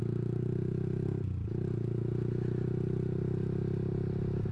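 Yamaha R15 sport bike's single-cylinder engine running steadily while riding, with a brief dip in engine note about one and a half seconds in.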